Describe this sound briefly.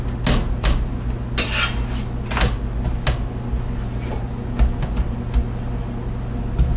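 Metal spatula clicking and scraping against a flat griddle (tawa) while pressing and turning a dhal puri.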